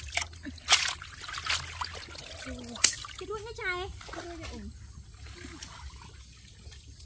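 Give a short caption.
Water sloshing and trickling as live catfish are handled in a wet wicker basket.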